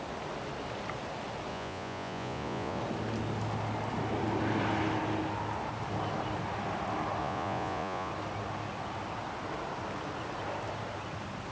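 Steady hiss of rain with the low drone of a passing engine that swells to its loudest about five or five seconds in and then eases off.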